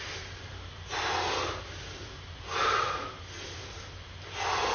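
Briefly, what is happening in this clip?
A man breathing hard under strain while holding a core exercise.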